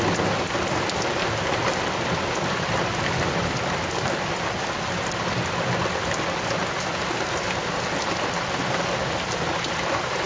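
Torrential downpour falling steadily: a dense hiss of heavy rain with individual drops ticking sharply close by.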